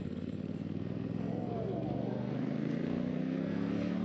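Yamaha Tracer 7's parallel-twin engine under acceleration, its note rising steadily in pitch as the bike gathers speed, with wind rush over the helmet microphone.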